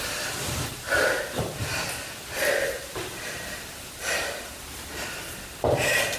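A person breathing hard from dancing: faint, a handful of audible breaths a second or two apart. A sharp bump near the end is the loudest sound.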